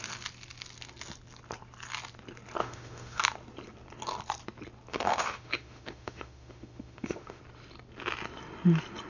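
A person biting into and chewing bread, with irregular crunches and mouth clicks every second or so.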